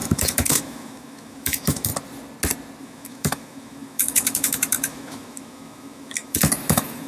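Computer keyboard typing in short bursts of keystrokes with pauses between, including a quick run of keystrokes about three and a half seconds in.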